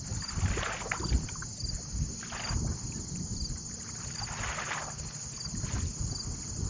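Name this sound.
water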